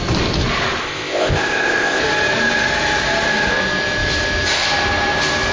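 CNC vertical machining center starting a cycle: a few clicks as the enclosure door shuts, then the spindle spins up with a rising whine that settles into a steady high tone. Coolant nozzles spray onto the aluminium plate with a short hiss about four and a half seconds in, and a louder, steadier machine sound with several tones sets in near the end as the skim cut to flatten the warped plate begins.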